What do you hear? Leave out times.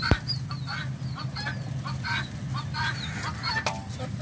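A flock of young pheasants peeping and chirping, many short calls overlapping, over a steady low hum.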